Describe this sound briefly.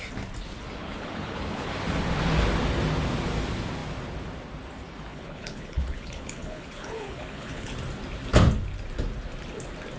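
Hot-spring water trickling steadily from a wooden spout into an open-air bath.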